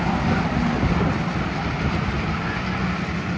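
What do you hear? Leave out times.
A pack of Ford Crown Victoria race cars running on an oval track, their V8 engines all going at once.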